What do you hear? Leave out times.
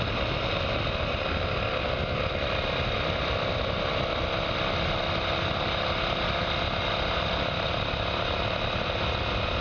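KTM 990 Adventure's V-twin engine running at a steady cruising speed, under an even rush of wind over the bike-mounted camera's microphone.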